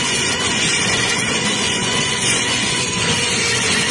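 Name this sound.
toy motor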